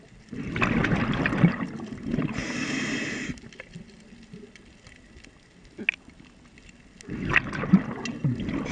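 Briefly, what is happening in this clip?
Scuba diver breathing through a regulator, heard underwater through the camera housing.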